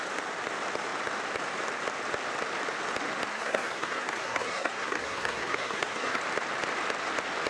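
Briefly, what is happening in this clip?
Concert audience applauding steadily.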